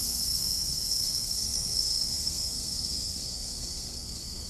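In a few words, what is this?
breath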